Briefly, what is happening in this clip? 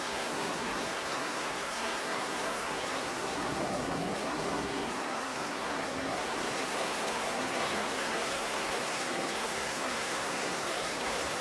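MV-22 Osprey tiltrotor running on deck with its proprotors turning, heard as a steady, even rushing noise with little low rumble.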